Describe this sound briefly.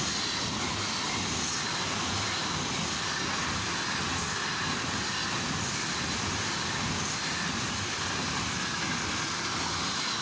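Container freight train passing through a station on flat wagons.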